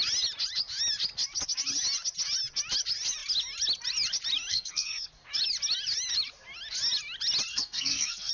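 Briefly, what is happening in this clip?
Dense, continuous high-pitched chirping and twittering of sunbirds from a bird-lure recording, many quick calls overlapping with only brief pauses.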